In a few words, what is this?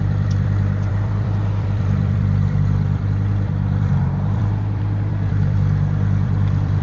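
car engine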